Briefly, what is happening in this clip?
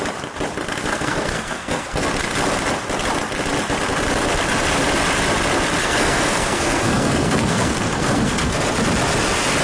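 Firecrackers set off on the ground, going off in a rapid barrage.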